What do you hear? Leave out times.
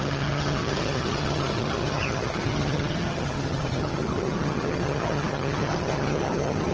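Steady rush of wind over the microphone and road traffic noise while riding along a busy city road in an open vehicle.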